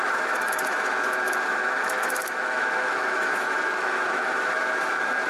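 Milling machine running in the highest gear of its low range, a little bit loud, with a steady whine of several tones as an end mill cuts the metal of a brake caliper mount under cutting fluid. A few faint high ticks come in the first two and a half seconds.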